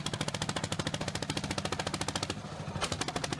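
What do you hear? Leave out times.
Landini CV55-60 tractor's single-cylinder hot-bulb two-stroke engine pounding out a fast, even beat under ploughing load.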